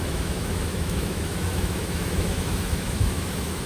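Steady hiss of hot oil frying dried snakeskin gourami in a pan over a gas burner, with a low rumble underneath.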